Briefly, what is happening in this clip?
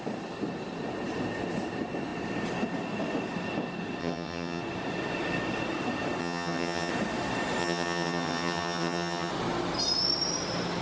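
An MBTA Orange Line 01400-series subway train enters an underground station and runs along the platform, rumbling and clattering on the rails.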